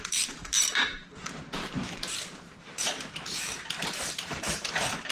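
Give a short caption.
Ratchet wrench clicking in irregular bursts as the bolts joining the Farmall C's engine to its clutch housing are loosened, to split the tractor.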